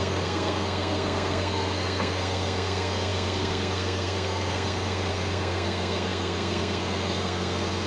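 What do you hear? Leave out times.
Engine and hydraulics of a container side loader running.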